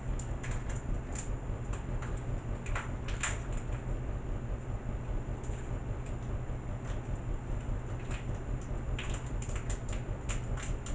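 Small sharp clicks and crackles of hands working open a plastic packet of screws, coming in bunches, busiest near the start and again near the end. A steady low hum runs underneath.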